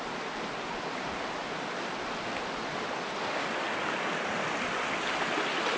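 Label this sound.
river water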